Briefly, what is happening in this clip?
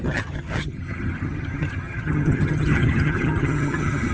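Underwater sound of divers' breathing gear.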